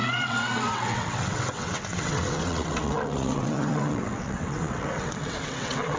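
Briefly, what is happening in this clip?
Race car engines running hard as cars pass, their pitch falling.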